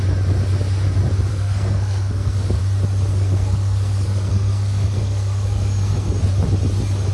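Longtail boat's engine running steadily under way, a loud low drone, with rushing water and wind noise on the microphone.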